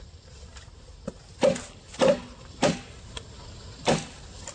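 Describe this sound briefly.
Chopping strikes on wood.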